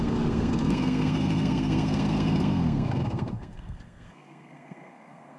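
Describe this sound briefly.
Simson moped's single-cylinder two-stroke engine running under way, its pitch rising and falling as it revs and shifts gear.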